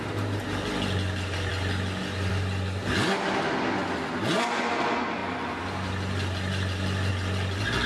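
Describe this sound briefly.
Sports car engine revving hard over a deep steady rumble.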